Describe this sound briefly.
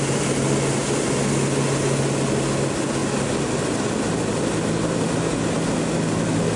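Hot air balloon's propane burner firing.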